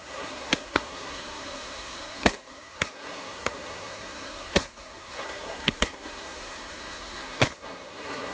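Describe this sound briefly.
Aerial fireworks bursting overhead.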